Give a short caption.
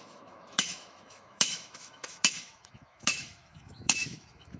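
Building work.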